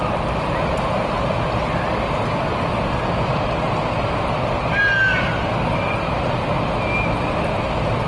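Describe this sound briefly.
Steady low rumbling noise.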